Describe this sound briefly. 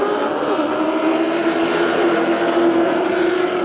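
A field of short-track race cars at full throttle, several engines running together and rising in pitch as the pack accelerates past the flag stand.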